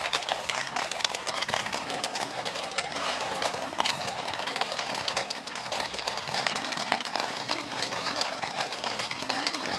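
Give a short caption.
Hooves of a column of horses walking over brick paving: a steady, dense clatter of overlapping hoofbeats.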